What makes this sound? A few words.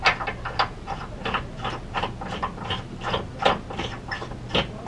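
threaded mount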